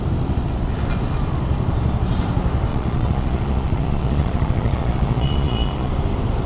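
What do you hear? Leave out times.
Suzuki scooter riding slowly through city traffic: a steady low rumble of engine, road and wind on the riding camera's microphone, with the traffic around it.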